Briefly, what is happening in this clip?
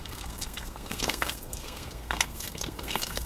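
Hands squeezing and kneading a thick wet paste of gym chalk and coloured powder mixed with water: continual wet squishing with many irregular sharp clicks and pops as the paste is squeezed and pulled apart.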